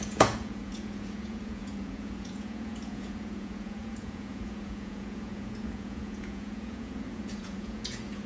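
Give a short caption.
Chopsticks clicking and scraping against a ceramic plate and bowl while eating: scattered sharp taps.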